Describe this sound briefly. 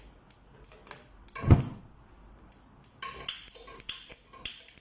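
Repeated sharp clicks of a handheld piezo gas lighter being sparked at a gas stove burner.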